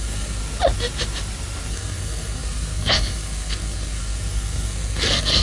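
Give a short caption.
A young woman crying: a string of short gasping sobs and breaths.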